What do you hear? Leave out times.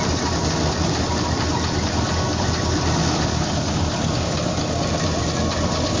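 Tractor-powered wheat thresher running steadily at full work: the engine's low drone under the loud, even rush of the threshing drum and fan.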